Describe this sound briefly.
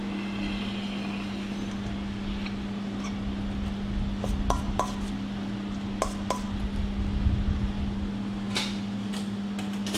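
Scattered clinks and knocks of metal kitchenware: a stainless steel mixing bowl, a metal ring mould set down on a ceramic plate, and a spoon working salad out of the bowl.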